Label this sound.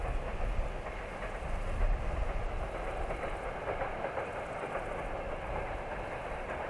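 freight train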